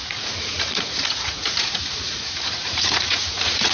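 Dry cipó vine strands rustling, scraping and clicking as they are woven by hand into a basket, with a few sharp clicks among the soft rustling.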